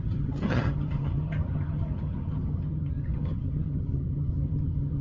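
Siemens Combino tram running along street track: a steady low rumble of wheels on the rails and the drive, with one short, sharper noise about a second in.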